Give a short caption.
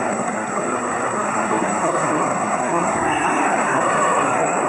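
Road traffic at a crossroads.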